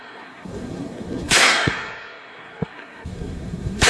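Two rifle shots from a scoped .350 Legend bolt-action rifle firing 145-grain full metal jacket rounds, about two and a half seconds apart, each a sharp crack that dies away over about a second. Lighter clicks come between the shots.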